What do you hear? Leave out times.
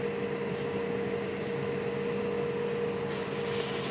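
Portable ventilation blower running with a steady drone and a constant mid-pitched hum, its duct feeding air into an open septic tank.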